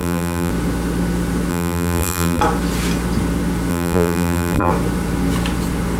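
A few light clinks and knocks as a hand-painted glass bottle is turned over and handled on a stone worktop. The loudest knock comes about four and a half seconds in.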